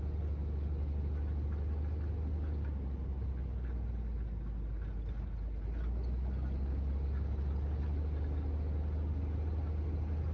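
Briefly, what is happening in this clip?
1997 Volvo truck's diesel engine running steadily as it drives, heard from inside the cab as a loud low drone.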